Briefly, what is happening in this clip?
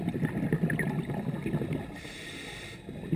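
Scuba regulator breathing heard underwater: a short hiss of each inhale through the demand valve.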